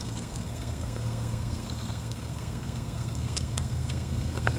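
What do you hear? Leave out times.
Hands handling a plastic M4-style airsoft rifle.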